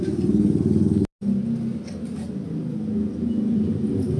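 A motorcycle engine running steadily, a low pulsing drone; the sound cuts out for an instant about a second in.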